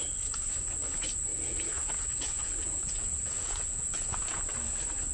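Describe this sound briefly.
Footsteps swishing through grass and brush on a forest trail, over a steady high-pitched insect drone.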